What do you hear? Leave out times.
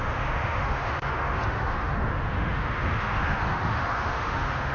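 Steady highway traffic noise of passing cars and trucks, heard from a moving bicycle, with a dense low rumble of wind on the microphone.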